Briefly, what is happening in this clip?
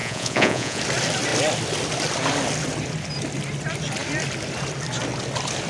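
Lakeside ambience: a steady low hum under indistinct distant voices and small waves lapping.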